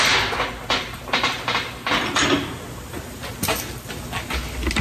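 A hand tool set down on a steel-topped workbench with a scraping clatter, followed by several small knocks and clicks of tools being handled.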